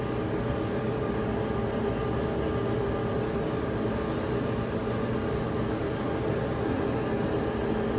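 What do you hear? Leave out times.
Steady machine hum with several held tones over an even hiss, unchanging in level.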